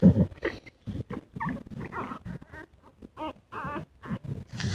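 Newborn American Bully × pit bull puppies squeaking and whimpering in short, high, wavering cries while they nurse, with a low thump near the start.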